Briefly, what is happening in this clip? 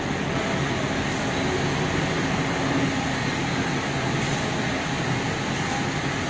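Two-colour screen printing machine with a UV curing unit running: a steady mechanical rush.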